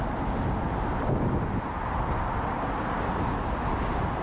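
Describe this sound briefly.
Steady road traffic noise: car engines humming and tyres on the road.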